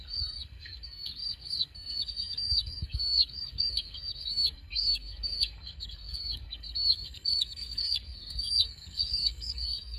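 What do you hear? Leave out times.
A group of young domestic chicks peeping continuously, many high, downward-sliding cheeps overlapping one another.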